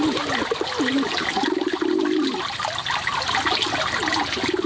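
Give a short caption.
Water running in a steady rush, with gurgling.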